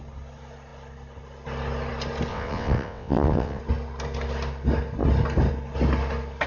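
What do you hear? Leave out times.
Bobcat S630 skid-steer loader's diesel engine running steadily while it powers a hydraulic tree spade whose blades are being driven into the soil.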